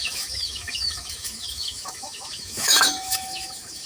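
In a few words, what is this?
birds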